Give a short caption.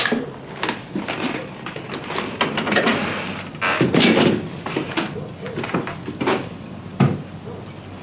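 A room door opening and closing amid footsteps and small clicks and knocks.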